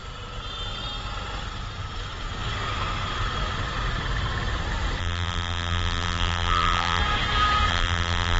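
Road traffic fading in and growing steadily louder: a low rumble of vehicles with a few short high beeps toward the end.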